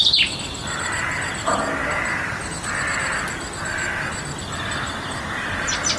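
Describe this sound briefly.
Birds calling.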